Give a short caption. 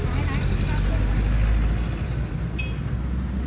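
Street traffic.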